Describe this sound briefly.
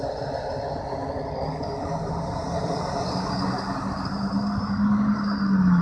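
A quadcopter's four brushless motors and propellers buzzing steadily as it hovers in altitude hold, with the pitch drifting slowly up and down as the flight controller trims the throttle.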